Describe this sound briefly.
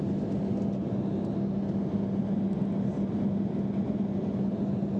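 Jet airliner cabin noise in flight: a constant drone of the engines and rushing air, with a steady low hum throughout.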